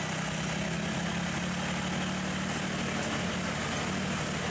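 Tracked rice combine harvester's diesel engine running steadily as the machine crawls across a steel-ladder ramp laid over a ditch.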